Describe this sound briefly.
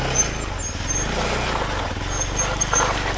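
Motorcycle engine running steadily while being ridden, under a constant rushing noise of wind and tyres.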